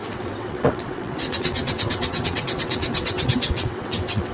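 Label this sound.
ratchet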